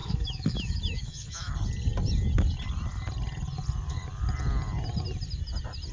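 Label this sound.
bird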